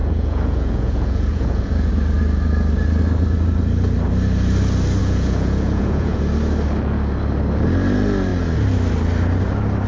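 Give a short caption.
Can-Am Outlander 1000 ATV's V-twin engine running steadily under way on a dirt trail.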